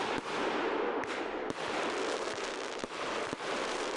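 Crackling firework cake firing: a continuous dense crackle of crackling stars with about six sharp reports, roughly every half second to a second.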